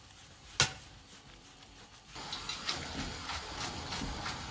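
Aluminium frying pan of tagliatelle and ragù being worked on a gas hob: one sharp knock about a second in. From about halfway there is a run of quick scraping, shuffling strokes as the pasta is tossed in the pan.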